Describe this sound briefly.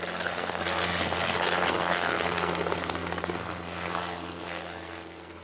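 Helicopter taking off.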